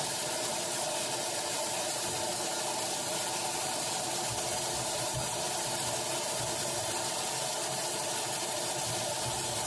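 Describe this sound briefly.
Steady hiss of background noise.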